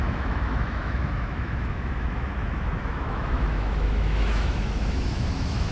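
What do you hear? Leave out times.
Road traffic on a city bus corridor: a steady engine rumble of city buses, including an articulated bus.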